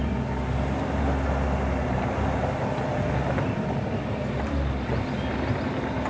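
Bobcat E42 compact excavator's diesel engine running steadily as it swings its bucket and spreads dirt.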